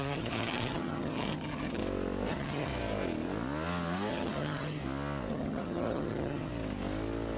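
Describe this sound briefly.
Yamaha YZ250FX 250 cc four-stroke single-cylinder dirt bike engine being ridden hard off-road.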